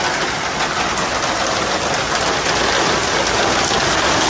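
Rain shower falling steadily on pavement and a parked car: an even hiss of drops that grows a little heavier toward the end.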